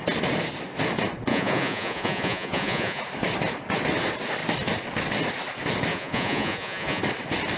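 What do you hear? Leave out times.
Vocal mimicry of a train crossing a steel bridge, made with cupped hands into a microphone: a continuous fast rhythmic clatter of voiceless 'ta' and 'pha' sounds standing for the wheels beating over the rail joints.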